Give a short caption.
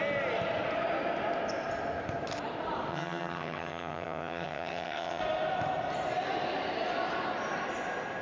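Futsal match sounds echoing in a sports hall.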